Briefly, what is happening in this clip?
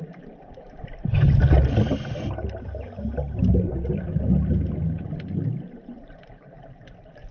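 Scuba diver breathing through a regulator underwater.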